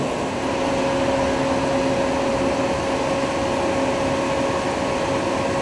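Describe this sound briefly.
Railway sounds at a station platform: a steady electrical hum from a standing train.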